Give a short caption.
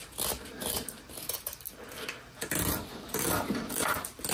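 Carbon-steel Yakut knife blade shaving a thin wooden stick.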